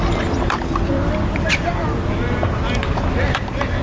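Distant shouts and calls of rugby players across an open pitch over a steady low rumble, with two sharp clicks, one about a second in and one near the end.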